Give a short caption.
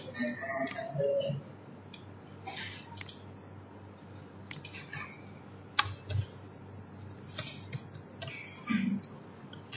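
Typing on a computer keyboard.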